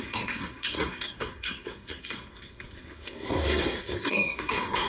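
Noodles slurped once in a short noisy rush a little past halfway, with light clicks of chopsticks against ceramic bowls throughout.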